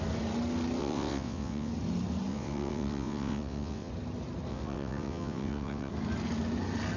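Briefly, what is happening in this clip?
Winged sprint cars' V8 engines running laps on a dirt oval. Several engine notes rise and fall in pitch as the cars accelerate off the turns and pass.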